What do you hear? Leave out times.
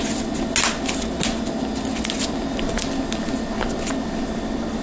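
Finger knuckles being cracked with interlaced, pressed hands: a long run of sharp, separate pops, some single and some in quick clusters, over a faint steady hum.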